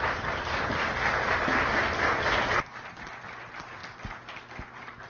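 Audience applauding, full and steady for about three seconds, then dropping suddenly to scattered individual claps.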